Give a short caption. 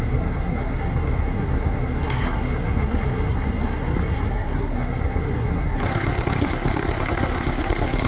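2004 New Holland TN90F tractor's turbo diesel engine idling steadily.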